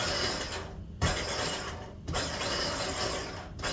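Small electric food chopper run in pulses, chopping celery and onion: about four short bursts of the motor and blades, each cut off briefly before the next.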